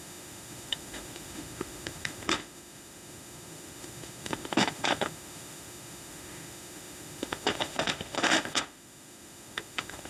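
Plastic Lego bricks clicking and knocking as they are handled and pressed onto a baseplate, in scattered bursts of clicks with the sharpest single click about two seconds in.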